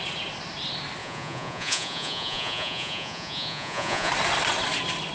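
Eurasian magpie's wings flapping as it lands and flies up to a feeder, with a couple of sharp clicks. A thin, high bird call is heard twice in the background.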